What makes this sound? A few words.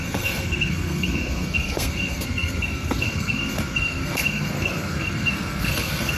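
insect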